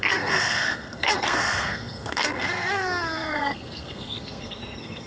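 A cat meowing: three drawn-out calls, the last one longer and falling in pitch, then fading to faint scraps of sound.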